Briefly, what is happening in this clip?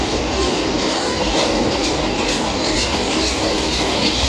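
Norfolk Southern autorack freight train rolling past slowly, its wheels clicking steadily over the rail joints.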